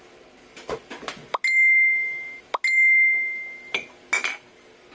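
Two bright bell-like dings about a second apart, each at the same pitch and ringing out for about a second, with a few short knocks around them.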